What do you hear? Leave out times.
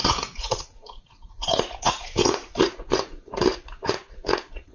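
Close-miked chewing and biting of soy-sauce-marinated raw crab, with wet crunching and cracking as the shell is chewed, irregular and continuous.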